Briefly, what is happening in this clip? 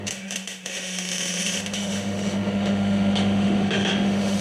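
Welding on a steel exhaust downpipe.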